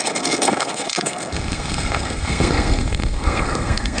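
Light metallic clicks and rattles of a hand tool working at an antenna mount's clamp bolt, with one short sharp scrape about a second in. The bolt is too tight to loosen.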